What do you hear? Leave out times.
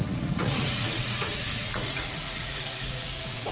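Food sizzling on a hot grill.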